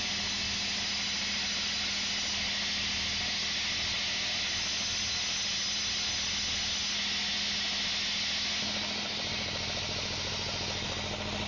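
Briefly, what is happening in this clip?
Band sawmill running steadily, its blade cutting lengthwise through a kenanga log over a constant engine hum with a high hiss from the cut.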